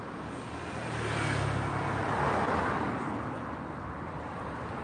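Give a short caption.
Cars passing close by on the road one after another, each swelling up and fading away. About five go by.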